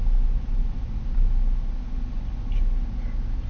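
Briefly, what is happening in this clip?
Car engine and tyre rumble heard from inside the cabin while driving.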